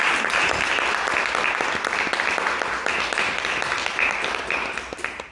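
Audience applauding, with individual claps standing out sharply; the applause dies away near the end.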